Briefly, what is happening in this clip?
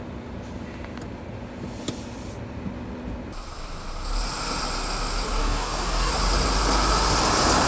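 Heavy dump truck driving past close by.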